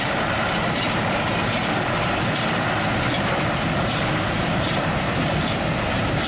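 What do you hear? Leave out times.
Freeman 270 two-tie side-feed hay baler running while baling a windrow: its engine and plunger make a steady mechanical clatter of fast, close-spaced knocks over the running tractor.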